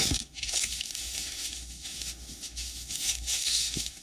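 Trading card packs crinkling and rustling as they are handled and taken out of their box, loudest in a burst right at the start.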